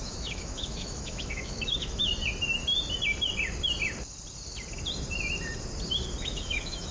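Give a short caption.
Small woodland birds singing, scattered chirps and short twittering phrases, over a steady high-pitched hum.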